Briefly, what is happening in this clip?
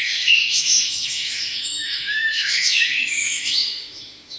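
Many small birds chirping and trilling over one another in a dense, continuous chorus.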